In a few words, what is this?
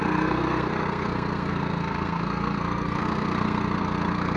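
rotary tiller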